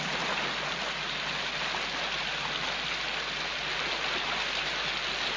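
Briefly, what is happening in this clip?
Steady heavy tropical rain falling.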